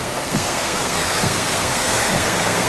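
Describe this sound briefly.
Heavy rain and rushing, splashing flood water as cars drive through a flooded street, a steady hiss that jumps abruptly in level a few times.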